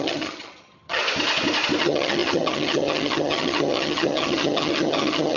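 Electric starter cranking the 1965 Honda CB450's parallel-twin engine with a steady whine and a rhythmic beat; it stops about half a second in and starts cranking again half a second later. The engine turns over without catching.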